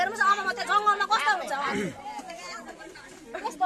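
Speech only: a woman talking, with other voices of a crowd chattering around her.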